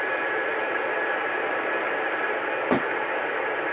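CB radio receiver hissing with static on a quiet channel, a thin steady whistle running through the hiss. Two short clicks, one just under half a second in and a sharper one about three seconds in.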